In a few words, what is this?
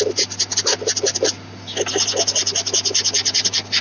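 pastel pencil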